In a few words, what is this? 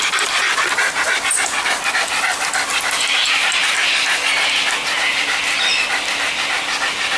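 dog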